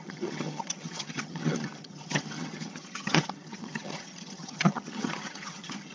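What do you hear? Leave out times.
Whole redear sunfish being tossed by gloved hands in a plastic tub to work in the seasoning.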